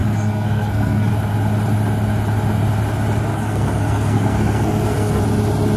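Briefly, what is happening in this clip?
CAT D6R XL bulldozer's diesel engine running steadily.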